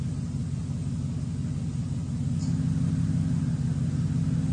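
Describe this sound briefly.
A Ford F-150's 5.4 L Triton V8 idling.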